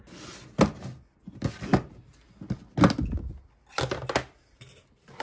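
A clear hard-plastic food storage box being handled on a wooden table: about half a dozen sharp plastic clacks and knocks roughly a second apart, with brief rubbing between them, as its clip-on lid is unlatched and taken off.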